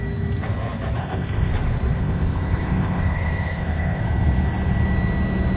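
Cummins ISL9 inline-six diesel engine of a 2015 Freightliner Sportschassis starting about half a second in, then settling into a steady idle, heard from inside the cab.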